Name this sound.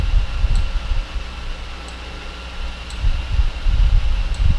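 mouse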